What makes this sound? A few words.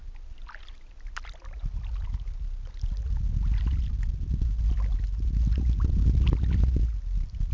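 wind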